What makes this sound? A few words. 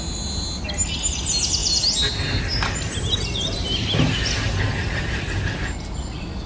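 birds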